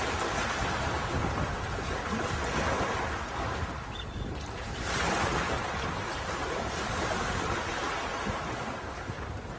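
Sea waves breaking and washing onto a beach, a steady rushing surf that ebbs and then surges again with a new wave about halfway through.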